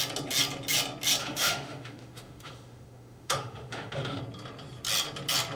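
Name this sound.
ratchet wrench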